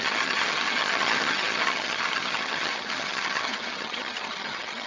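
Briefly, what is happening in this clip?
Torrential rain pouring down in a steady, dense hiss, swelling slightly now and then.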